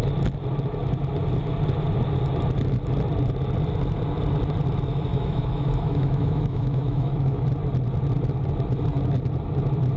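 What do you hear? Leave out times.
Steady, loud wind rumble buffeting a handlebar-mounted camera's microphone as a road bike descends at speed, mixed with the rush of tyres on tarmac. It is an unbroken low roar with no distinct events.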